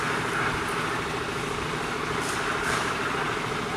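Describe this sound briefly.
A running engine droning steadily, with a few faint clicks.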